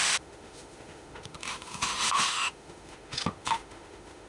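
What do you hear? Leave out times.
Wet squelching of seasoned pork and onion being mixed by hand.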